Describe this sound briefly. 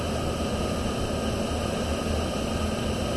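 Steady low hum with an even hiss, unchanging throughout: background room noise.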